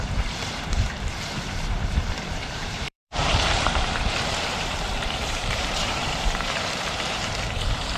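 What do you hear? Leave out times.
Fries deep-frying in a saucepan of very hot oil and fish fillets frying in a skillet, bubbling and sizzling steadily, with wind rumbling on the microphone.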